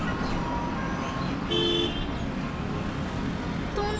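Steady street traffic noise, with one short vehicle horn honk near the middle.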